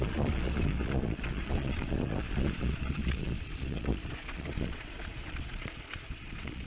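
Mountain bike ridden fast over a rough dirt trail: a steady rumble of tyres and wind on the microphone, with irregular rattles and knocks from the bike over bumps, easing off toward the end.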